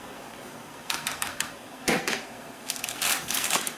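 Kitchen handling noises as cheese is put onto a lasagna: a few light clicks, one sharp knock a little over one and a half seconds in, then a run of short rustles.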